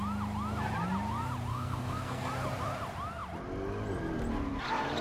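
Police car siren on a fast yelp, rising and falling about three times a second, over the drone of car engines. Near the end the siren drops away and the engines rise in pitch and grow louder as the cars accelerate.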